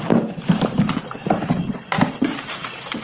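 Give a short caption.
Irregular knocks and rustles of large paper drawings being handled and shuffled close to a microphone.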